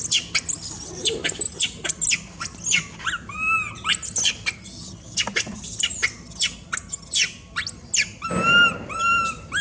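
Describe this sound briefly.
Baby macaques calling.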